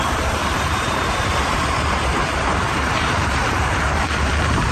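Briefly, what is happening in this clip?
Road traffic noise from moving cars, motorcycles and trucks, a steady rush of engines and tyres.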